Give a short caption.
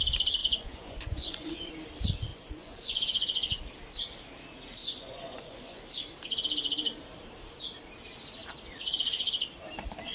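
Garden songbirds singing and calling.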